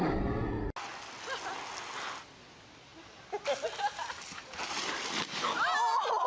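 A loud held tone cuts off just after the start. It gives way to a steady hiss of water spraying over a backyard slip-and-slide, with people calling out. Near the end comes a burst of shouting and screaming as a man slides and tumbles on the wet tarp.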